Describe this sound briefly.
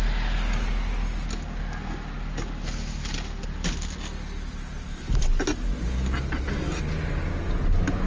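Engine and road rumble heard from inside a moving car.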